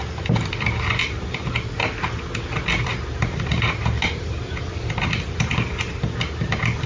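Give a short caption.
Light, irregular clicks and scrapes of a small precision screwdriver working against the plastic casing and small parts of a Baofeng handheld radio being taken apart.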